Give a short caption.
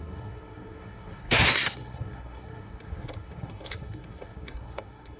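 Squirrels dashing off across ground littered with sunflower-seed hulls.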